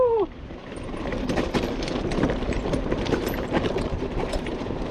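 Hero Octane Springbok 26 mountain bike rattling and clattering over loose rocks on a steep downhill, a dense stream of sharp knocks over a steady rumble. It opens with the tail of the rider's long rising-and-falling "ooh" shout, which ends about half a second in.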